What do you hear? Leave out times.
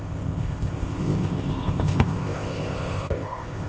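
Roadside traffic noise.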